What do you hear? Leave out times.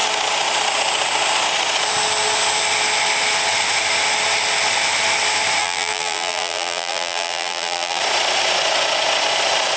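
Festool Domino DF 700 EQ joiner running as it cuts mortises in oak, with its dust extractor.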